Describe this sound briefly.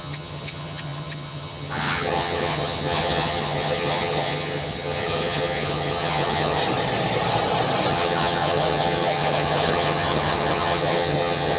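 Chicken pieces sizzling on a flat-top griddle.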